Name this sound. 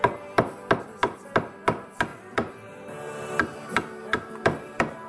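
chisel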